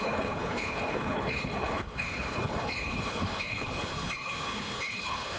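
Amtrak passenger train rolling slowly into the station, cab car first, with a steady rumble and regular clacks of wheels over rail joints about twice a second, and a thin high ringing over the top.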